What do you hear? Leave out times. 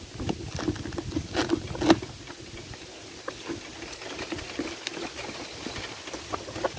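Handling sounds as a gamecock is put into a corrugated plastic derby box.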